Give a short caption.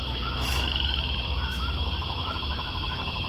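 A chorus of animal calls: many short repeated croaks and quick chirping trills, over a low steady rumble.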